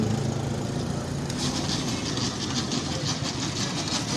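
A motor engine running steadily at idle, with a fast, even rattle joining in about one and a half seconds in.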